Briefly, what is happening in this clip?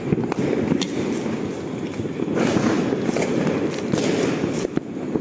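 Many firecrackers and fireworks bursting at once, a dense, continuous popping and crackling with no gaps.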